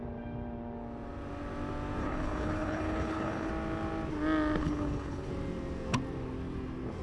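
1971 Datsun 240Z's L-series straight-six running under load on the road, its note climbing steadily as the car accelerates. About four seconds in there is a brief louder surge, then the note eases off, with a single sharp snap about five and a half seconds in.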